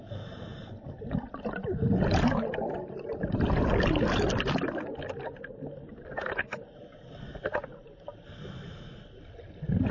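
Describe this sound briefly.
Scuba diver breathing through a regulator, heard underwater through the camera housing.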